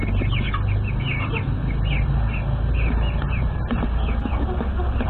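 Bantam chickens and chicks in a pen: a scatter of short, high peeps with some clucking, over a low rumble, with a couple of brief knocks about half a second and four seconds in.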